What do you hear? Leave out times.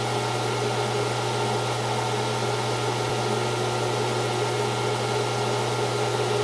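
Gear-head metal lathe running steadily at a low spindle speed of about 130 rpm: a steady motor and gearbox hum with a strong low drone and a few constant tones.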